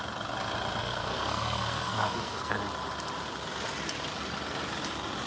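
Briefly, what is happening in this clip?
A large SUV's engine idling and manoeuvring close by, over steady street traffic noise.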